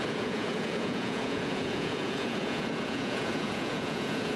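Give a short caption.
Intercity passenger train's coaches rolling past at close range: a steady rush and rumble of steel wheels on the rails.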